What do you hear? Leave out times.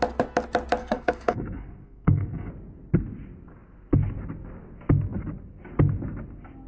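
Hanko seal stamped rapidly onto paper on a desk.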